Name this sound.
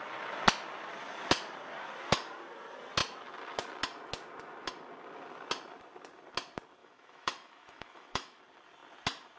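knocks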